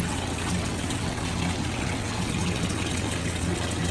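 Water from a fish tank's filter return splashing steadily into the tank, with the steady low hum of a running pump.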